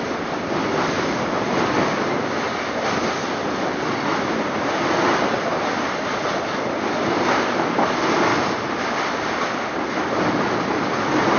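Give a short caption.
Long freight train of autorack cars rolling past: a steady rushing rumble of steel wheels on rail.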